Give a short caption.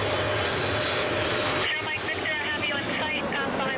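Boeing 777 on final approach, its GE90 turbofans growing steadily louder as it nears and passes low overhead.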